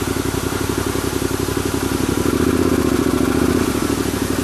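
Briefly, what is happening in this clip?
Adventure motorcycle engine heard on board.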